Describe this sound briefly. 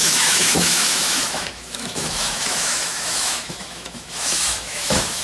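Someone moving on a stairway fitted with a wooden plank ramp and handling cardboard cases: several dull thumps and knocks.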